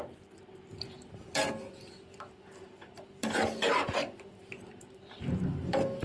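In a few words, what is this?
spatula stirring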